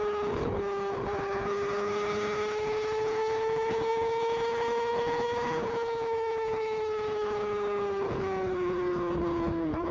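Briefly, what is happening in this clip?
A motorcycle engine running at high revs at speed through a road tunnel, a loud high-pitched whine whose pitch slowly sinks, climbs and sinks again.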